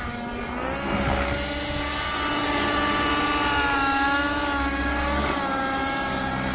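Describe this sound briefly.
Align T-Rex 600N nitro RC helicopter in aerobatic flight: the glow engine's high whine and the rotor noise keep rising and falling in pitch.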